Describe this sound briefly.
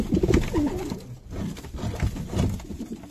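Homing pigeons cooing at close range in a wooden nest box, with a few low knocks as the clay nest bowl is handled.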